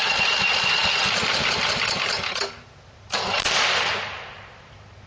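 1981 Whirlwind push lawnmower's small engine, running on hydrogen fed from a balloon, is pull-started and runs roughly for about three seconds before it cuts out. A second short burst follows, ending in a sharp crack about three and a half seconds in that fades away over about a second.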